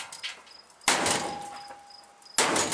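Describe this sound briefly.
Sledgehammer blows on the steel cabinet of a GE washing machine.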